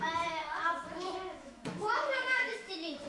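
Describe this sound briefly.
Children's high voices talking in a gym hall, with a few sharp knocks in between.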